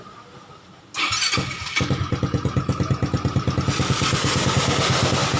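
Yamaha Mio MXI 125 scooter's single-cylinder engine, bored up to 160cc and fitted with an aftermarket exhaust, started for its first sound check after the build. It cranks briefly about half a second in, catches about one and a half seconds in and settles into a steady, quick-pulsing idle.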